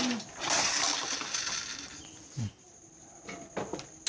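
Wooden handloom clacking: a few sharp knocks in the first second or so, then quieter, scattered knocks near the end.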